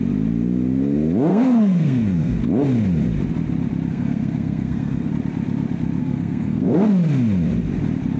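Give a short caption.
Kawasaki Z900's inline-four idling through an Arrow GP slip-on exhaust.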